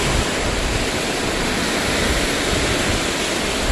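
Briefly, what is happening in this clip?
Lake waves washing and breaking against large shoreline boulders, with wind rumbling on the microphone.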